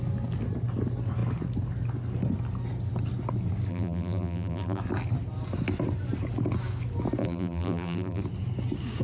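English bulldog gnawing a chew stick: irregular clicks and crunches of teeth on the chew, thickest in the second half, over a low steady hum.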